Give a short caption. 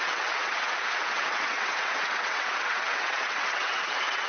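A large audience applauding steadily, a long unbroken round of clapping in response to a speech.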